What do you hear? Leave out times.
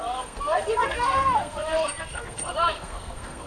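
Football players shouting and calling to each other across the pitch, with the occasional thud of the ball being kicked.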